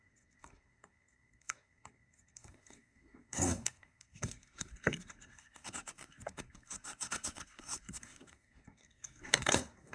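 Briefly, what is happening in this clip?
Small handling noises at a workbench while a tiny circuit board is soldered and glued.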